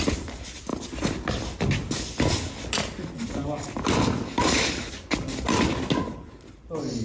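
Badminton rally: rackets striking a shuttlecock in a quick exchange, sharp cracks every half second to a second, the loudest about four seconds in. The hits stop about six seconds in, leaving footsteps on the court and faint voices.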